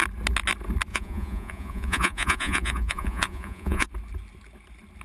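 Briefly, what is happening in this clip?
Sea water sloshing and slapping around a sea kayak and its deck-mounted camera, with a deep wind rumble on the microphone.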